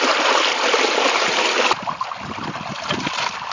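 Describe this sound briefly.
Water gushing from a hose pipe into a large steel pot of raw mutton pieces and splashing over the meat as it is washed by hand.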